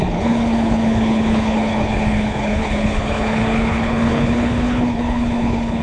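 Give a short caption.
Suzuki Bandit 600's inline-four engine running under way, heard from on the bike.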